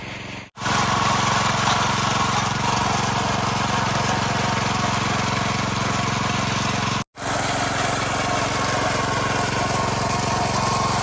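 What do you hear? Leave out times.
Small engine of a walk-behind power tiller running steadily under load as its rotary tines churn dry, loose soil.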